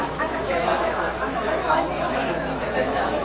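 Indistinct chatter of many people talking at once, overlapping voices with no single speaker standing out.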